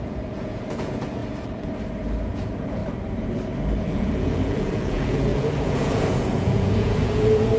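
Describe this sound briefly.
Inside a VMZ-5298.01 Avangard trolleybus: the traction motor's whine falls as it brakes to a halt.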